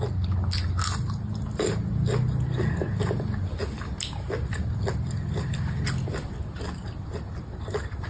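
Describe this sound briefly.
Close-up mouth sounds of someone chewing grilled baby squid.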